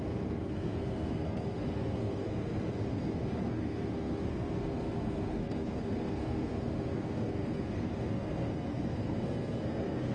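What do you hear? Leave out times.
Steady cabin noise inside a Boeing 737 airliner climbing after takeoff: the jet engines and rushing air run evenly, with a few faint steady hums on top.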